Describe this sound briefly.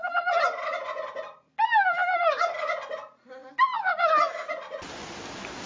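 Turkey gobbling.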